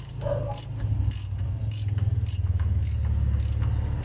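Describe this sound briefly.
Ratchet wrench clicking in short runs as a mechanic works bolts loose on a truck's transmission.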